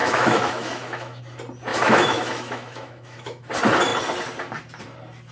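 Pull-starting a Poulan Pro push mower's engine: a rasping recoil-starter pull with the engine turning over, repeated about every two seconds, three times with a fourth starting at the end. The engine never fires, even on fuel vapour with a shot of starting ether.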